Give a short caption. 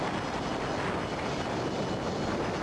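Fokker 70 jet airliner taxiing with its Rolls-Royce Tay turbofans at low power: a steady jet rumble and hiss with a thin high whine over it.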